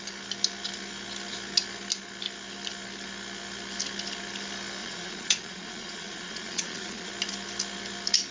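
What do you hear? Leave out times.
Small metal clicks and scrapes from a screwdriver prying at the metal casing of an SFP transceiver module.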